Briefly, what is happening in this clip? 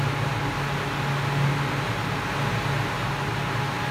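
Steady background noise: an even hiss with a low hum and a thin, steady high tone, unchanging throughout with no distinct events.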